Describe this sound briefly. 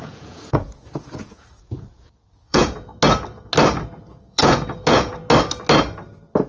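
Hammer blows on a steel Honda ATV A-arm clamped in a bench vise, driving out the old worn pivot bushing and bearing. A few lighter knocks come first.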